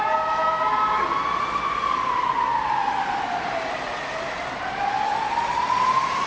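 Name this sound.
siren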